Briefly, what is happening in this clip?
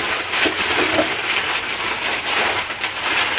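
Someone rummaging through things on a low kitchen shelf: steady rustling with scattered knocks and clatters.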